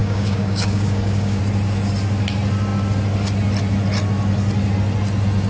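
A steady low hum throughout, with a few faint, short scrapes and clicks of a plastic scraper spreading mayonnaise over crusty bread slices.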